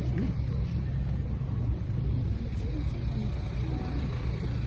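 A vehicle engine running with a steady low rumble, with faint voices of people talking over it.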